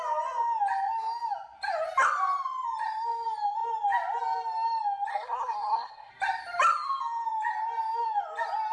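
Greyhound howling: long, wavering howls that sag and rise in pitch. The howling breaks off briefly about one and a half seconds in and again about six seconds in, then starts anew each time.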